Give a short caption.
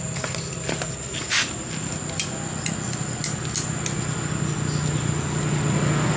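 Metal hand tools being handled.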